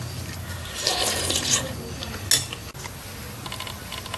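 Metal spoon scraping and clinking in a glass bowl of rice porridge, with one sharp clink about halfway through.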